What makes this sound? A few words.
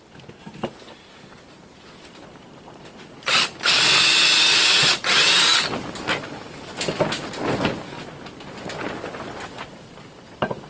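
cordless drill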